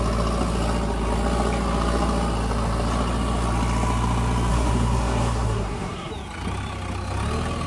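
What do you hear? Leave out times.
JCB 3DX backhoe loader's diesel engine working under hydraulic load while digging and loading mud, revving up and down.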